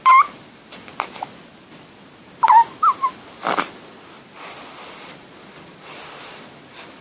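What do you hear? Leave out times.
A sleeping newborn baby's sleep noises.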